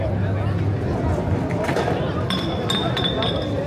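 A quick run of sharp clinks, ringing briefly in a high tone, from about halfway through, over the chatter of people on a crowded street.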